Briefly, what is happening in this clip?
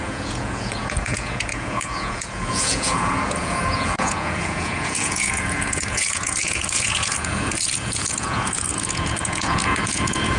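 Handling noise from a phone being moved.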